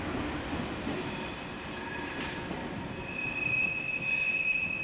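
TGV high-speed train running out past the platform, its rumble fading away, then a high, steady steel wheel squeal that sets in about three seconds in and is the loudest sound near the end.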